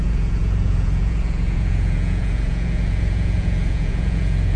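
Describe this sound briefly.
Semi truck driving at steady speed: a constant low engine and road drone.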